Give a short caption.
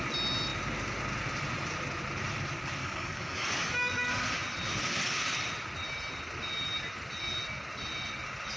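Hino container truck's diesel engine running as the rig manoeuvres.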